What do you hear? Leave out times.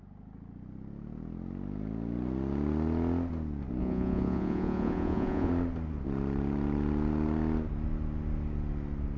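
BMW R18's 1802 cc boxer twin accelerating hard.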